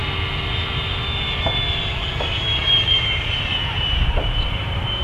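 E-Flite F-86 Sabre RC jet's electric ducted fan (3200kv E-Flite 15-size EDF) whining in flight, a high whine that slowly drops in pitch, over a steady low rumble.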